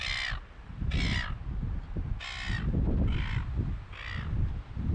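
Seagulls calling: a series of about six harsh squawks, roughly one a second, over wind rumbling on the microphone.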